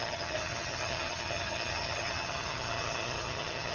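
Homemade smoke machine running with a steady low hum, pushing smoke into the engine for a vacuum-leak smoke test.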